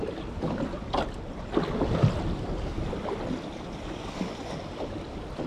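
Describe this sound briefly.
Water lapping and slapping against the hull of a small boat drifting at sea, with wind on the microphone and a few sharp knocks.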